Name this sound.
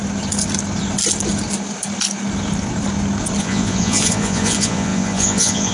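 eating pani puri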